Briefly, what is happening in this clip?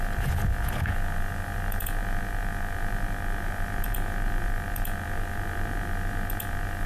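A scattered handful of sharp computer mouse clicks over a steady electrical hum with a few constant tones.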